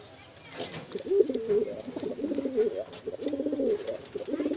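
Domestic pigeons cooing, a run of low, rolling, warbling coos one after another, with a short click about a second in.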